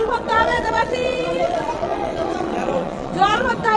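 A woman talking close to the microphone, with other people's chatter around her.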